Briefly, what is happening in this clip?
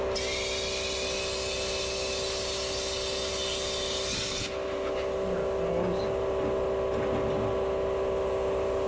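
Air compressor running steadily.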